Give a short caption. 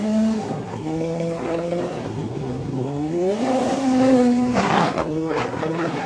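1998 Polaris Indy XC 600 snowmobile's two-stroke engine running on the trail, its pitch climbing and dropping again and again as the throttle is opened and eased off.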